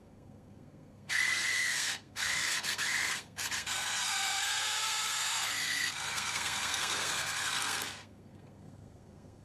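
Bill validator's transport motor drawing in a banknote: a whirring motor starts about a second in, stops briefly twice, then runs steadily for about four seconds before cutting off, as the note is checked and accepted. A light click comes just at the start.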